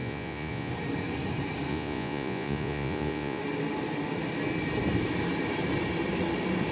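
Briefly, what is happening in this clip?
A regional push-pull electric train of double-deck coaches running past on the near track, wheels rumbling on the rails.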